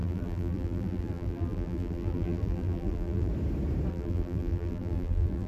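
Steady low rumble of a harbour boat's engine underway, running evenly throughout. Faint voices can be made out in the background.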